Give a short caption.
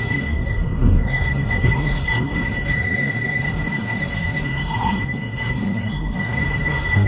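Tram in motion: a steady low rumble from the ride.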